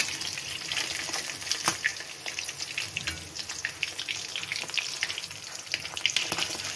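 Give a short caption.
Fish pieces frying in hot oil in a kadhai.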